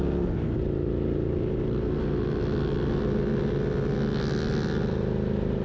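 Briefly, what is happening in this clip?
Suzuki SV650's 645 cc 90-degree V-twin engine running under way, its note falling and rising several times as the rider backs off for bends and accelerates again. Wind rush on the microphone swells at times.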